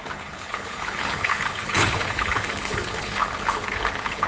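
Battered shrimp deep-frying in hot oil: a steady crackling sizzle with many small pops, thickening about a second in. A sharp click about two seconds in.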